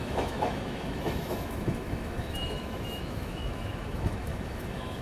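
Passenger train running at speed, heard close to the side of a coach: a steady rumble of wheels on rail, with a few sharp clacks over rail joints in the first couple of seconds and a faint, thin high squeal around the middle.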